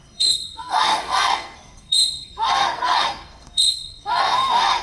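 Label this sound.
children shouting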